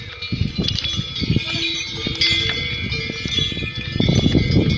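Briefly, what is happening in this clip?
Bells on a yak caravan ringing as the pack animals walk.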